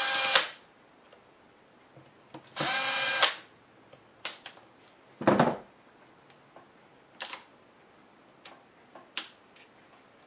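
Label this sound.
electric screwdriver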